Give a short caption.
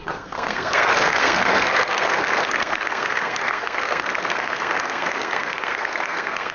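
Audience applauding: a few scattered claps.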